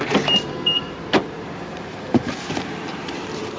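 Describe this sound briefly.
A few sharp clicks and knocks from getting into and settling in a car.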